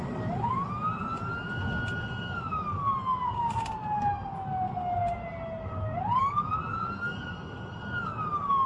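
Police car siren on a slow wail, heard from inside a Chevrolet patrol car's cabin. Its pitch rises over about a second, holds briefly, then falls slowly over several seconds, twice. Engine and road rumble run underneath.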